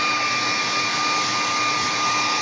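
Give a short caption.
A small electric appliance running steadily: an even whirring hiss with a constant high whine that does not change.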